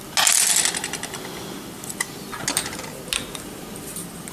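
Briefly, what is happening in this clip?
Small metal parts of a Schlage padlock core clicking and clattering in the hands and against a pin tray while the core is taken apart. Scattered light clicks.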